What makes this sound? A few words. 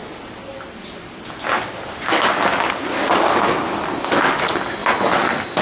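footsteps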